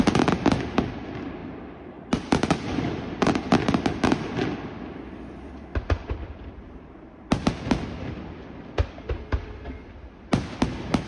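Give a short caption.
Aerial fireworks display.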